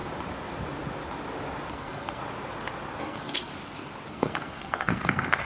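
Outdoor tennis-court ambience: a steady murmur of background noise, with a cluster of sharp ticks and short high-pitched sounds starting near the end.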